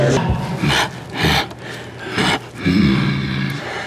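A person's three short, sharp breaths, all within about a second and a half, followed by a brief low voice.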